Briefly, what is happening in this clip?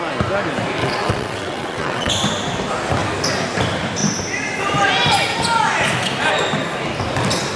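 Gym game sound from a youth basketball game: a basketball bouncing and short high squeaks of sneakers on the hardwood court, over constant chatter and calls from spectators and players in a large echoing hall.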